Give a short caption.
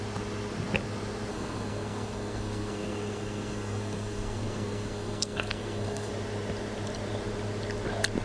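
A steady electrical hum from a room appliance, with scattered small taps and clicks as utensils are handled and a kiwi is peeled by hand.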